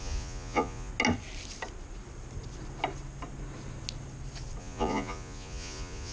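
Irregular clicks and knocks of a tie-down strap's metal buckle being handled and fastened, a handful of separate clicks with the loudest about half a second in and a short cluster near the end.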